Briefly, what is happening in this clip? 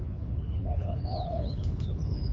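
Spotted dove cooing over and over, low coo notes coming mostly in pairs in a steady rhythm. Other small birds chirp high a few times.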